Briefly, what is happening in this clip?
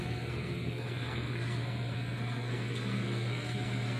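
Steady low hum of room noise in a small shop, unchanging throughout.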